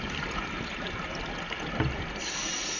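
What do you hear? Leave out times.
Scuba diver breathing underwater through a regulator.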